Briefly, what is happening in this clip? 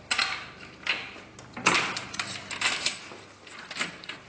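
Metal hand tools clinking and rattling in quick clusters of sharp clicks as a spark plug socket wrench is worked on the Polaris 600 XLT triple's cylinder head to pull the spark plugs.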